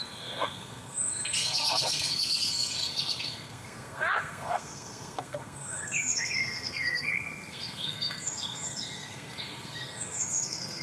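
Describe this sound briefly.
Several songbirds singing and chirping.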